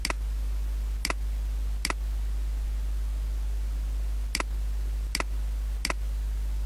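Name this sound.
computer mouse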